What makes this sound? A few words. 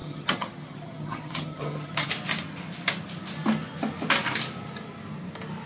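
wood knocking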